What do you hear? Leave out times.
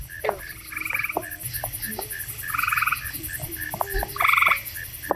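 Bullfrog calling.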